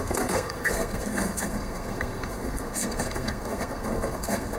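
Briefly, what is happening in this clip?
Plastic clicks, taps and rubbing as a toy quadcopter's frame and parts are handled and fitted together.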